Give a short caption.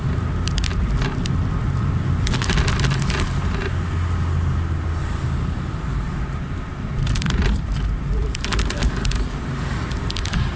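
A car running in traffic: a steady low rumble of engine and road noise, with a few brief knocks scattered through it.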